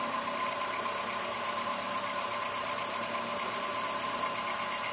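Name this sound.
milling machine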